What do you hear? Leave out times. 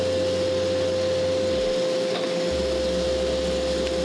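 Small drum coffee roaster running during a roast: a steady blower-and-drum noise with a constant mid-pitched whine.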